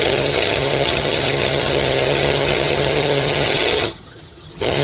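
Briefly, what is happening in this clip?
Single-serve bullet-style blender motor running in long bursts, switched on by pressing the cup down, grinding raw beef heart, seafood and vegetables into a paste.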